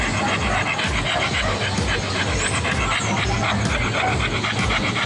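Dog panting in quick, even breaths, several a second, worn out from a long spell of play.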